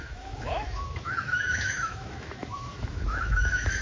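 Birds calling several times in short pitched phrases, over a low rumble.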